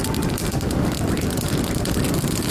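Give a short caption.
Open wood fire of dry sticks and leafy branches burning hard: a steady rush of flame with frequent sharp crackles and pops.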